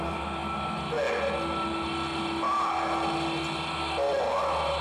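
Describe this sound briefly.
Marching band playing a slow, soft passage.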